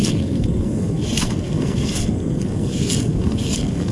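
Wind rumbling on the microphone, with short high swishes recurring about once a second as fly line is pulled in by hand while a small jack is brought to the bank.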